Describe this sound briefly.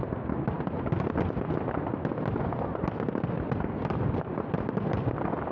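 Aerial display fireworks in a continuous barrage: many shells bursting in quick succession, sharp bangs over an unbroken din with no pause.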